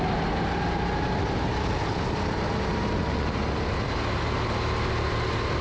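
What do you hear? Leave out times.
Honda GX270 single-cylinder four-stroke engine of a Sodi RT10 rental kart running hard under throttle, its revs climbing and falling several times as it accelerates and eases off.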